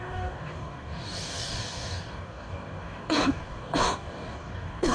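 A person takes a hissing breath, then coughs three times over the last two seconds, the last cough the loudest.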